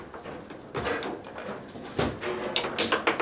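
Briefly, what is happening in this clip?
Table football being played: a quick, irregular run of sharp clacks and knocks as the hard ball is struck by the plastic men and bounces off the table walls, with the steel rods sliding and rattling.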